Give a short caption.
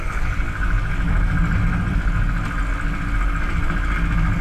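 Royal Enfield Thunderbird's single-cylinder engine running steadily as the motorcycle is ridden, picked up by a camera mounted on the bike.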